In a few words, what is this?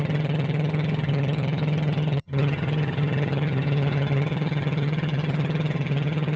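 boat engine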